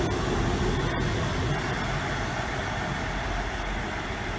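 Class 159 diesel multiple unit's underfloor diesel engines and wheels rumbling as the train pulls away, fading steadily as it recedes.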